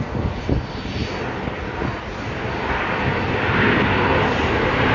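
Jet airliner engines heard from the ground, a steady noise that grows louder and brighter from about three seconds in.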